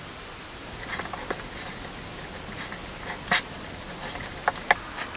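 A hedgehog eating dry food from a bowl: irregular crunching and clicking that starts about a second in, with a few sharper clicks near the end.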